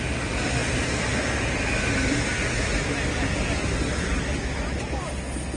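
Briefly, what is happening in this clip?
GWR Hitachi Intercity Express Train passing on diesel power.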